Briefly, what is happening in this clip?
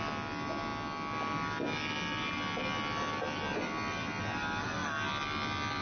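Electric hair clippers buzzing steadily as they are run over a comb to cut the short hair of a nape undercut, with a few faint ticks along the way.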